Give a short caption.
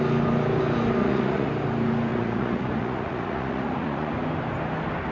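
Boeing 777-300ER's GE90 turbofan engines at takeoff thrust during the takeoff roll, heard from a distance.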